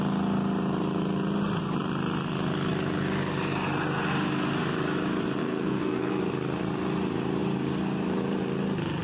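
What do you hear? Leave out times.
Garden tractor engines running hard while the tractors churn through deep mud.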